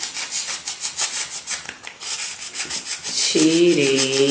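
Utility-knife blade shaving and scraping an expanded-polystyrene (styrofoam) ball in a quick run of short strokes, rounding off its top. The scraping stops about three and a half seconds in.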